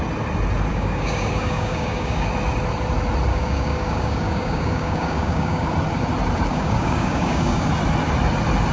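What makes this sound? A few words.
truck engine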